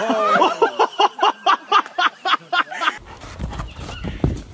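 A person laughing hard in quick, evenly repeated bursts, about four a second, for about three seconds. The laughter then cuts off to a low rumble with a single dull thud near the end.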